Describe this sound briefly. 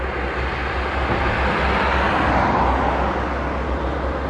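Jet engines of an Airbus narrow-body twinjet on final approach.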